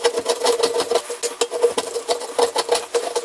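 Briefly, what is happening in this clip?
Hand file rasping back and forth over a plywood knife handle in quick, continuous strokes.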